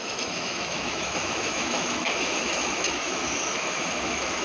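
Chopped onions, tomatoes and green chillies sizzling steadily in oil in a metal kadai while being stirred with a slotted metal spatula, with two sharp taps of the spatula against the pan a little past halfway.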